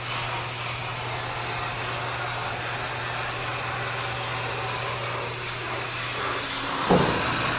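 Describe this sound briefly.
Vulcan computerized plasma cutting table cutting sheet metal: the plasma arc's steady hiss over a constant low hum.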